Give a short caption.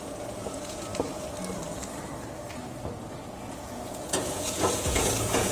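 Sliced onions sizzling in hot oil in a steel kadai.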